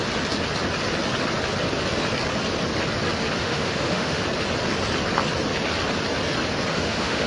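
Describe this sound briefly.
Gentle rain falling steadily, an even hiss with a few sharper drop ticks here and there.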